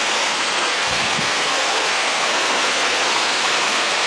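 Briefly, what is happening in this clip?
Steady rushing hiss of a tall waterfall falling down a rock face.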